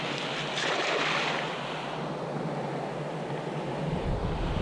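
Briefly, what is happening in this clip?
Wind rushing through tall reeds and over the microphone, a steady hiss.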